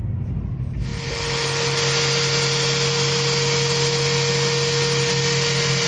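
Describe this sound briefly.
Electric drill spinning an abrasive disc while a steel file blade is ground against it: a loud, steady grinding noise over the motor's whine.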